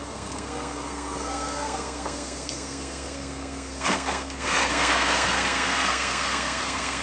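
Excavator running with its engine humming steadily and a wavering hydraulic whine as the engcon tiltrotator works the bucket. A single sharp knock comes about three and a half seconds in, then a louder rushing noise over the last three seconds.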